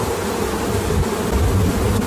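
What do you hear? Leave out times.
Honeybees buzzing around an open hive box, a steady hum of many bees.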